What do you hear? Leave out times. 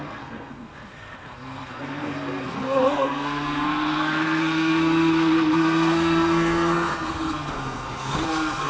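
Racing Piaggio Ape three-wheeler's small engine revving hard under full load up a hill-climb course.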